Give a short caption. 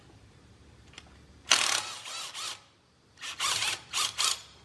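Cordless power driver running an alternator bolt.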